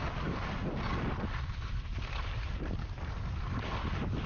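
Heavy wind noise buffeting the microphone during fast downhill skiing, over the continuous scraping hiss of skis carving across hard, icy, chopped-up spring snow.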